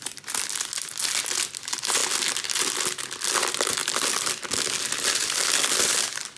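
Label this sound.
plastic bag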